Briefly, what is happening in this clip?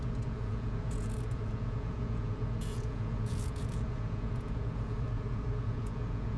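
Steady machine hum with several even tones, its source not named, broken by a few brief rustles as wires are handled at the autopilot pump.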